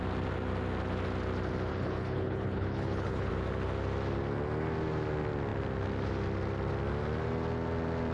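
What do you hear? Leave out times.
Paramotor engine and propeller running steadily in flight.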